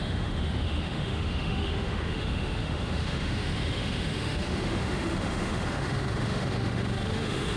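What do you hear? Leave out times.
Road traffic on a waterlogged street.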